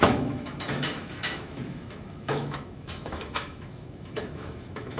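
Scattered clicks and light knocks from handling a washing machine's top panel and snapping a plastic wire-harness retainer onto the wiring. The sharpest click comes about a quarter second in, with smaller ones every second or so after.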